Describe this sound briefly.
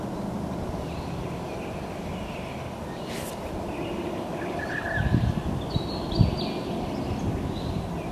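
Outdoor bush ambience.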